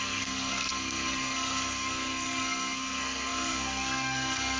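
Hard plastic model-kit parts of a Deep Space Nine station being handled and fitted together: one sharp click about half a second in and a fainter click near the end, over a steady background hum with a few high whining tones.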